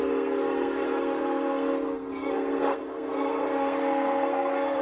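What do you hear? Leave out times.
A 1923 ALCO-built steam locomotive ringing its bell in a steady rhythm.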